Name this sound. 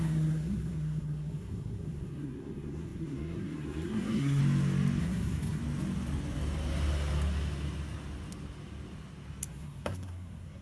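traffic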